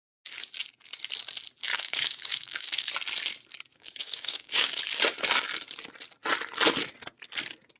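Clear plastic cellophane wrapper of a baseball card pack crinkling and tearing as it is pulled off by hand, in uneven rustling spurts that start about half a second in and stop shortly before the end.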